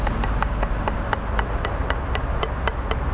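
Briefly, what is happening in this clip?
Drumsticks tapping a rubber drum practice pad in an even run of strokes, over a low steady hum of road traffic.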